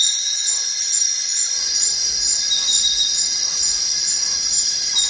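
A chorus of tropical forest insects shrilling steadily in several high pitches at once, some pulsing evenly, with a few faint chirps.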